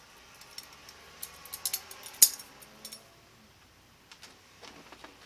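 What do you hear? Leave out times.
Scattered small metal clicks and clinks as bolts, washers and nuts are handled and fitted by hand onto a metal TV mount bracket.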